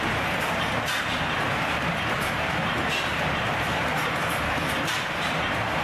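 Antique stationary flywheel gas engines running together, a loud steady mechanical din with irregular sharp clicks and knocks.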